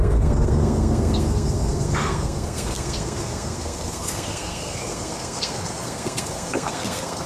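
A low rumble fades out over the first two seconds, leaving quiet woodland ambience with insects chirping and a few faint ticks.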